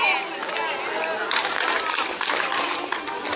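Several voices of a group outdoors, calling out and talking at a distance, with a few short, sharp sounds in the middle.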